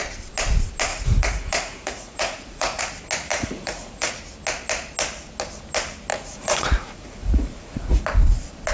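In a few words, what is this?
chalk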